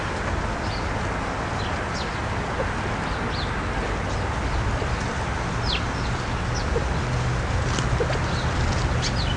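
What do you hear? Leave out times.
Steller's jays' wings flapping as the birds hop, land and take off close by, over a steady background hiss. Scattered faint ticks run through it.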